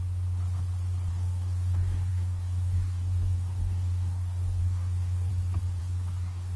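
Steady low hum with faint hiss underneath: the recording's background noise with no speech.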